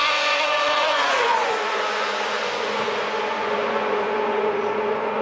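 Two racing sidecar outfits' 600cc four-cylinder engines at high revs, passing close at full speed. Their pitch drops sharply a little over a second in as they go past, then a lower engine note holds as they draw away.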